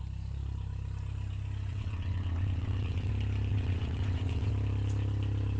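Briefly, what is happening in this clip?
Volkswagen Polo engine running with a broken exhaust: a loud, deep, steady exhaust rumble that swells a little a few times.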